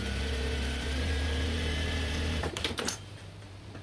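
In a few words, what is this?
sewing machine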